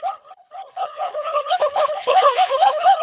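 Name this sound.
voices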